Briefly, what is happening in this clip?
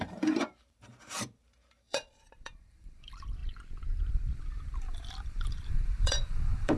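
City street ambience with a low traffic rumble.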